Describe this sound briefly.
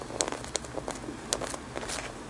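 Fingers tapping and pressing a smartphone's screen and buttons: a string of sharp, uneven clicks.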